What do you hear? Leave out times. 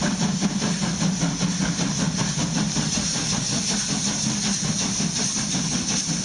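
Steam locomotive 01 1075 starting its train away.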